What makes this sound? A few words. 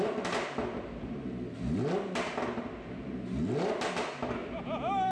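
car exhaust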